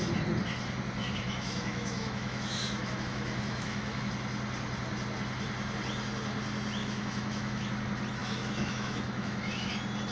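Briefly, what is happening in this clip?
A houseboat's engine running steadily, a low even hum under water and wind noise.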